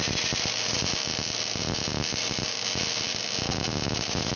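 MIG welding arc from an OTC MIG welder, a steady rapid crackle and buzz as the wire feeds into the weld.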